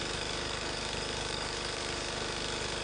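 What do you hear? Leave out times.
1994 Lister Petter AD1 single-cylinder air-cooled diesel engine running steadily at its governed 3000 rpm, driving a 5 kVA Markon generator.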